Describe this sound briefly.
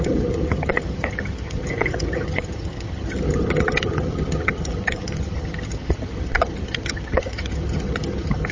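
Underwater sound picked up by a camera held below the surface while snorkeling.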